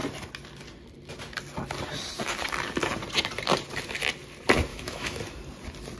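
Paper wrapping and bubble wrap crinkling and rustling as they are pulled off a boxed action figure by hand, with a single thump about four and a half seconds in.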